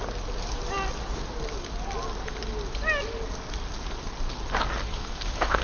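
Footsteps crunching on a gravel path, a few irregular steps, the clearest near the end. Faint distant voices run underneath, with a short high call twice.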